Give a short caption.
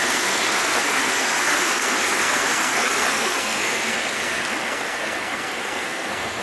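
Small waterfall spilling over stepped rock ledges.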